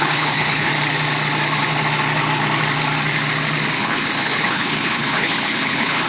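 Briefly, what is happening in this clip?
Electric food processor motor running steadily as oil drips in through the feed tube to emulsify a vinaigrette.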